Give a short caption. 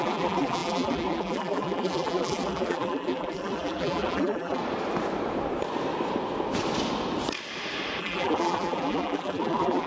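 Tennis ball hit back and forth with rackets in a rally.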